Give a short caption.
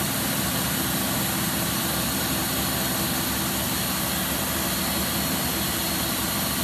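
Ninja kitchen-system blender motor running loud and steady at its highest speed, a constant whine over a broad hum, as it blends thick hummus while oil is drizzled in.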